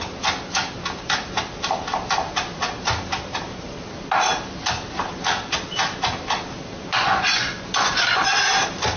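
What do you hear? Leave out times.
Kitchen knife chopping a scallion on a cutting board.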